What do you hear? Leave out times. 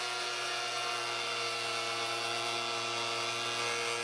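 Pneumatic air cutoff tool spinning up with a short rising whine.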